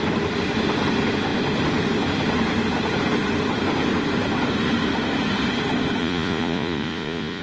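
A string of empty steel coal hopper wagons rolling past on the rails: a steady rumble and rattle of wheels and bodies that starts to fade near the end as the last wagons draw away.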